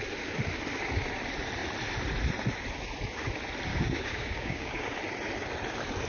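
Steady rushing outdoor noise, with irregular low rumbles of wind buffeting the phone's microphone.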